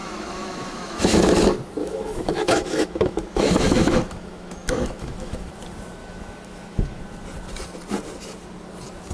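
Cordless drill driving a screw through wooden trim into a panel: a motor whine, then louder spells about one and a half and three and a half seconds in as the screw bites, with shorter bursts between. Near the end there is a softer rubbing as the wooden piece is handled.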